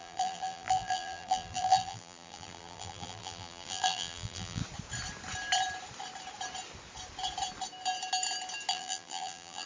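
A bell hung on a goat's neck, clanking in irregular bursts as the animal moves and browses in the brush, with short lulls between.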